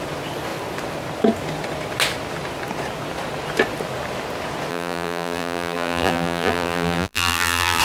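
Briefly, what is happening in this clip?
A few sharp knocks as bamboo tubes are set into a glazed clay jar.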